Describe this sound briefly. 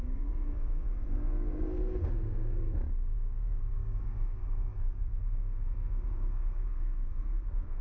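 BMW i8's turbocharged three-cylinder engine through a custom exhaust, heard from inside the cabin under a constant low drone.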